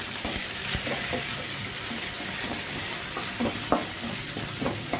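Curry leaves, crushed garlic and dals sizzling in hot oil in a kadai, a steady loud hiss of a South Indian tempering (tadka). A ladle stirs them, scraping and tapping the pan in short clicks every second or so.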